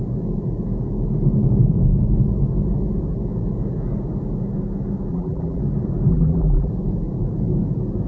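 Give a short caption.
Cabin noise of a Peugeot 408 being driven.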